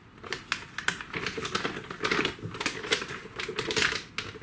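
Plastic wrapping crinkling and crackling as it is pulled open and peeled off a boxed module, in a run of irregular sharp crackles, the sharpest right at the start.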